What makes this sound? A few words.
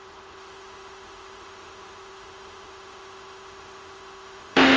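electrical hum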